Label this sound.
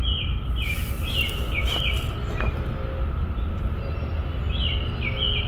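bird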